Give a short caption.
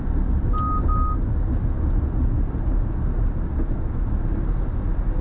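Steady road noise inside a car driving on a wet freeway: tyres on wet pavement and engine rumble.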